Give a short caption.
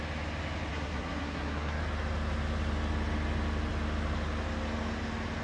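Kubota U48-4 mini excavator's diesel engine running.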